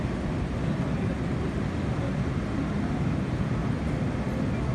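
MTR Tsuen Wan line electric train pulling into an underground platform, a steady low rumble heard from behind the platform screen doors.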